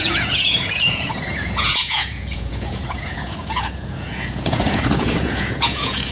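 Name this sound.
lorikeet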